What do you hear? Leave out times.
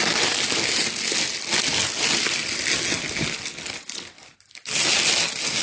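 Crinkling and rustling of a foil thermal insulation wrap being handled inside a styrofoam shipping box.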